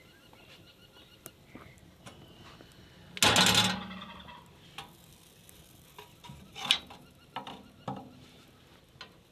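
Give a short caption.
Clanks, knocks and scrapes from working a wood-fired bread oven: its metal doors and a wooden peel sliding flatbread dough onto the oven floor.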